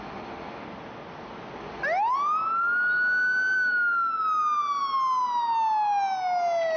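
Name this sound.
siren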